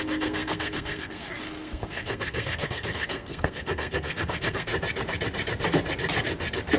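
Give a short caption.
Pencil rubbed rapidly back and forth on paper, shading in a dark area in a steady run of quick strokes.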